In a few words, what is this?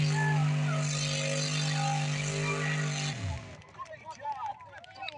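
truck engine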